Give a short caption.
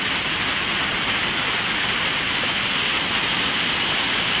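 Steady rushing of a fast-flowing river current, an even wash of water noise with no let-up.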